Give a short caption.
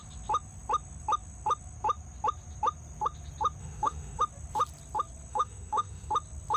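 White-breasted waterhen (ruak-ruak) calls.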